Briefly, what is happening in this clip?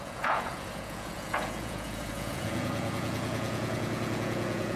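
The 1972 Chevrolet Chevelle's 454 big-block V8 running.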